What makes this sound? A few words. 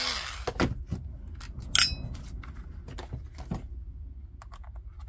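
electric screwdriver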